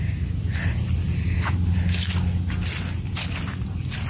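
Footsteps squelching through waterlogged, flooded lawn grass, several steps in turn, over a low steady rumble.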